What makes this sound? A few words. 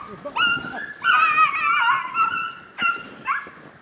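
beagle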